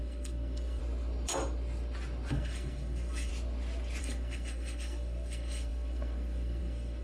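Light handling noises from piping bags of icing at a table: a sharp tap about a second in, a softer knock a second later, then faint rustling, over a steady low hum.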